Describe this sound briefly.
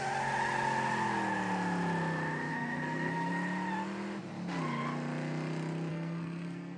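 Car engine revving hard, its pitch sinking and climbing again.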